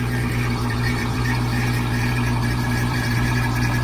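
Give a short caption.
Aquarium filters running: water pouring and trickling from the outflow over a steady pump hum.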